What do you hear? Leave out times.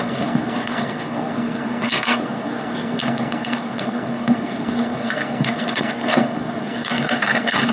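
Small plastic LEGO bricks clicking and clattering on a wooden tabletop as pieces are handled and pressed together: scattered single clicks.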